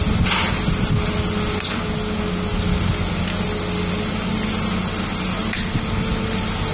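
Hitachi hydraulic excavator's diesel engine running steadily as the boom lowers and reaches toward the dirt, with three sharp metallic clicks spread through it.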